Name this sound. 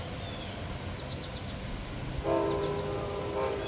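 train horn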